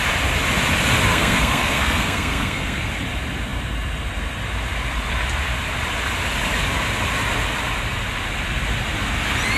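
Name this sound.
surf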